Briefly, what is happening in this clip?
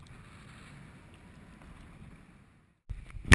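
Water rushing and lapping against a sea kayak's hull under paddle strokes, picked up close by a camera on the deck.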